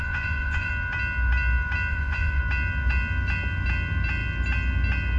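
Railroad grade-crossing bell ringing steadily at about three strokes a second, over a low rumble.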